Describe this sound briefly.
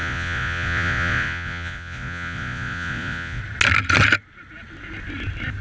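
ATV engine running steadily under throttle as the quad climbs and bumps along a rough trail, heard through a helmet-mounted camera.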